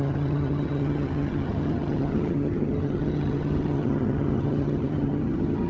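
Superbike engine pulling under way, its pitch climbing slowly and steadily as the bike gains speed, over a steady low rumble of wind on the rider's microphone.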